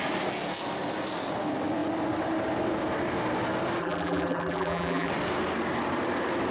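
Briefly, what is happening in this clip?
Several dirt-track race trucks' engines running together around the oval, a steady overlapping engine sound whose pitch slowly rises and falls as the trucks go around.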